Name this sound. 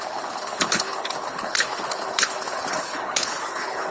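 carpentry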